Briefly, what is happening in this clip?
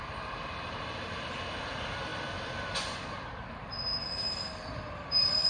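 Garbage truck's diesel engine running as the truck rolls slowly along the street.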